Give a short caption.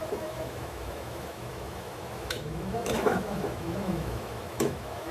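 A spatula scraping and knocking against a pan as semai vermicelli cooked in ghee is stirred: a handful of separate strokes over a steady low hum.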